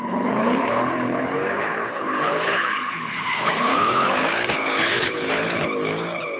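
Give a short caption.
Car engine revving up and down hard with tires squealing, as in drifting or donuts.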